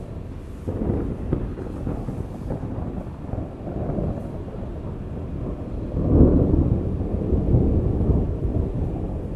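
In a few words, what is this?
rumble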